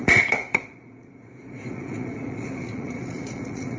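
Three sharp clicks in quick succession, kitchen handling noise, then a faint steady hum.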